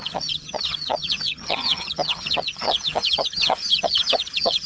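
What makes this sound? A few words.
chicks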